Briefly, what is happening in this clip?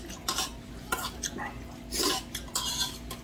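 Metal spoon clinking and scraping against a stainless steel bowl as food is stirred and scooped, a scatter of short light clicks throughout, over a faint steady hum.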